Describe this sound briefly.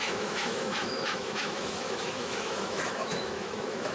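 Honeybees buzzing over an open hive.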